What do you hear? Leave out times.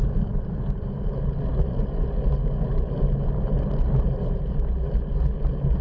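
Steady wind buffeting and tyre-on-pavement rumble picked up by a bicycle-mounted front camera while riding, with many small clicks and rattles over the top.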